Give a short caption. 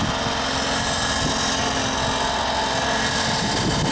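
Honda Acty mini truck's 660 cc three-cylinder engine running steadily, with a continuous mechanical whine.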